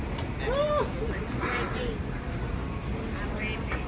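Airport baggage carousel running with a steady low rumble, with snatches of voices from people waiting around it.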